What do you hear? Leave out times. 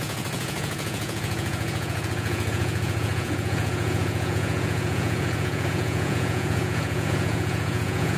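Sawmill bandsaw running and cutting lengthwise through a large log: a steady machine drone under a hissing saw noise.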